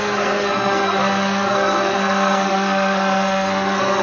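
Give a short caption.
Electric blender switched on and running steadily, whipping yogurt, water and salt into frothy ayran; its motor hum shifts slightly in pitch a few times as it works through the mix.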